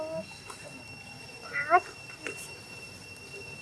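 Two short monkey coo calls from a macaque: a steady one right at the start and one rising in pitch about two seconds in, the loudest sound. Two thin, steady high tones run underneath.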